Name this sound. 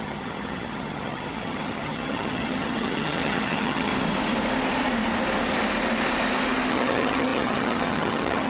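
diesel train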